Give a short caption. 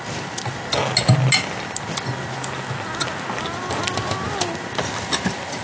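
Small plastic clicks and faint handling ticks of solid copper wire being pushed into push-in wire connectors.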